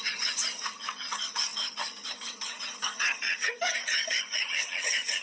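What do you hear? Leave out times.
People laughing over a rapid rasping, crackling noise, with a steady low hum beneath.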